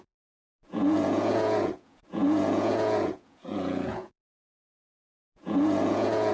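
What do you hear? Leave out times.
Eurasian brown bear growling in deep, rough roars, mostly in pairs of a long and a shorter call.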